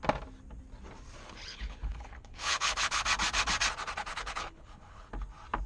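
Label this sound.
sandpaper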